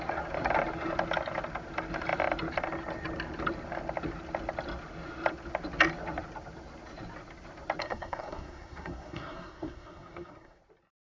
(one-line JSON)
{"title": "Parque Eduardo VII, Lisboa, Portugal - Bamboo canes in a light wind recorded with a contact mic", "date": "2017-09-14 16:05:00", "description": "Intermittent wind through a stand of bamboo recorded with a contact mic attached to two of the canes.", "latitude": "38.73", "longitude": "-9.16", "altitude": "84", "timezone": "Europe/Lisbon"}